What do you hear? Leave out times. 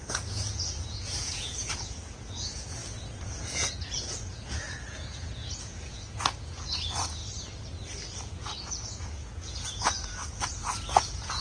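Birds chirping and calling in many short, scattered notes, over a steady low rumble.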